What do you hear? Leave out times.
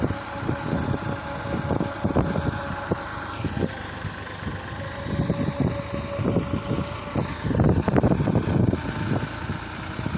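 Diesel tractor engine running steadily, with a thin steady whine over it, as it works the hydraulic tipper raising a trolley loaded with soil.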